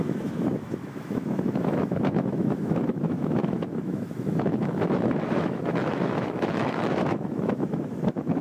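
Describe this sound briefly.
Wind buffeting the microphone over a motorcycle's running noise, heard from the pillion seat of a moving motorcycle taxi.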